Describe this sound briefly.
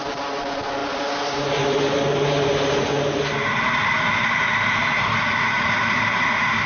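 Twin turboprop engines of an E-2 Hawkeye running on the carrier deck, a steady multi-tone propeller drone.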